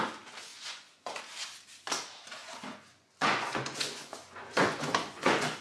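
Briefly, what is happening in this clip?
Cardboard box and plastic wrapping handled while a filter coffee maker is unpacked: irregular rustling and crinkling with scattered knocks as the parts are lifted out and set down.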